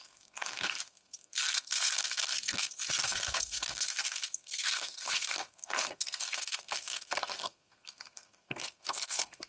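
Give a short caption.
Large batch of crunchy, bubbly fluffy slime being squeezed and kneaded by hand.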